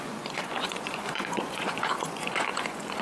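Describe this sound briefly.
A fork cutting into a cheesecake with a crisp Lotus biscuit base and topping, giving crisp crunches and clicks.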